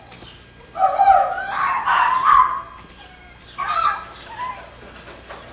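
Caged foxes calling: three bouts of high-pitched cries, a short one at the start, a longer, loudest one from about half a second in, and a shorter one near two-thirds of the way through.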